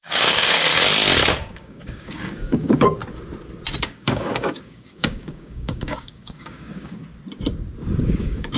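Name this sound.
power tool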